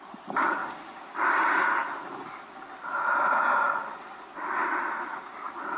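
Heavy, rhythmic breathing of a hiker working hard on a steep uphill climb, a breath about every second and a half.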